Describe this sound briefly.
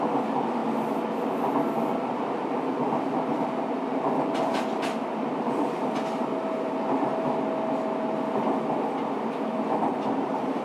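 Fukuoka City Subway 2000 series electric train running, heard from inside the car.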